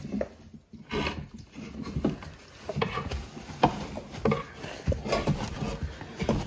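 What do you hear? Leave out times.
A dog in labour moving restlessly in a whelping box.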